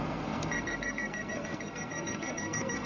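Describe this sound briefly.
Class 350 train's door warning.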